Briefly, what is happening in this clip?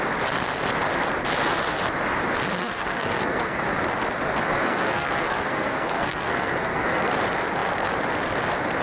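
Wind rushing steadily over the microphone of a camera riding on an AXN Floater RC plane.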